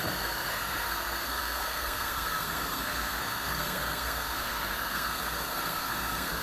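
A steady, even hiss with a faint low hum beneath it, unchanging throughout.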